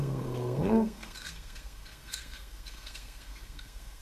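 A man's voice giving a drawn-out, wordless "hmm" that rises in pitch at the end. Then come a few faint, light clicks and taps.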